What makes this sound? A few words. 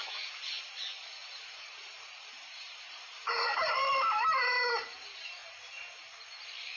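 rooster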